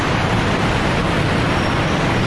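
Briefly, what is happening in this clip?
A mountain stream rushing steadily down a rocky cascade.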